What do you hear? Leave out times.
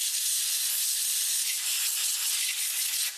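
Compressed-air blow gun hissing in two long blasts.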